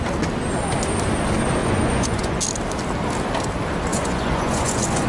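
Street ambience: a steady wash of traffic noise, with a few light clicks about halfway through and near the end.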